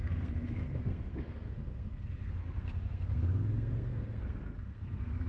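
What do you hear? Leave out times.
Off-road vehicle engine running while driving over a muddy track, its pitch rising and falling with the throttle.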